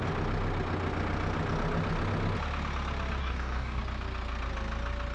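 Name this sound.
tractor engine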